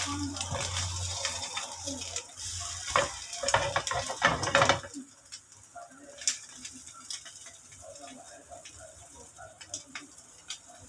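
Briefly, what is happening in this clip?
Oil sizzling in a nonstick frying pan around a sardine-and-egg patty.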